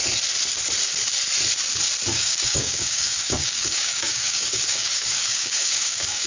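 Tomatoes, onions and ground spices sizzling in hot oil in a non-stick frying pan while a spatula stirs and scrapes through them in irregular strokes: the masala being fried before the potatoes go in.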